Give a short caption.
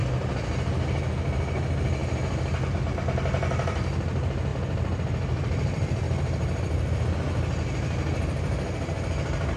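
A heavy engine running steadily: a loud low drone with fainter steady whining tones above it.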